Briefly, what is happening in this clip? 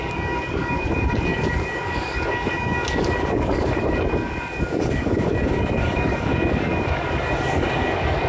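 Metra commuter train passing close by.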